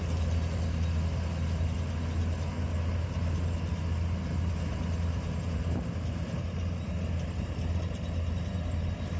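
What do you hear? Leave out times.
Swaraj 8200 combine harvester running steadily as it harvests, its diesel engine and threshing machinery giving a loud, even low hum.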